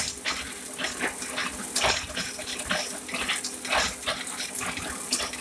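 Ryobi 3200CD offset printing press running: a steady hum under a constant hiss, broken by irregular sharp clicks and clatter.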